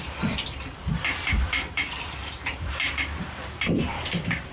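Irregular light clicks and taps, about two a second, from hand tools working on the LS1 engine's top end, with a dull knock about three and a half seconds in.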